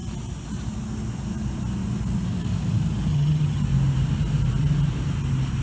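Micro-scale RC rock crawler's brushless motor and gear train whirring as it drives over rocks. The whir shifts in pitch and gets louder about halfway through as the truck climbs.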